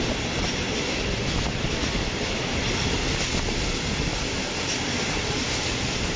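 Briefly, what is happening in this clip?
Long freight train of intermodal wagons loaded with semitrailers rolling slowly past, its steel wheels giving a steady rumble and clatter on the rails.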